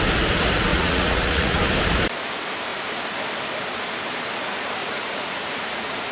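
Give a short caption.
Tirathgarh Waterfall's two streams plunging into the rock pool: a steady, even rush of falling water.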